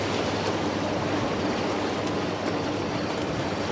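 Steady rushing outdoor noise with a faint steady hum, and no distinct firework bangs.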